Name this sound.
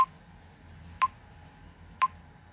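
countdown timer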